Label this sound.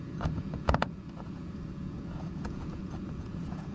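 drill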